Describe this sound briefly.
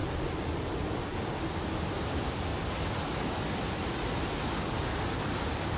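Waterfall rushing close by: a loud, steady noise of falling water with no change or let-up.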